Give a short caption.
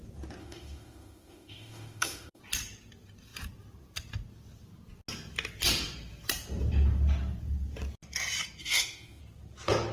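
Metal pistol parts and tools handled in a glass tray of liquid: scattered small clicks, taps and drips.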